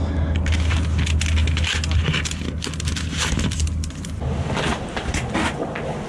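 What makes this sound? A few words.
handling noise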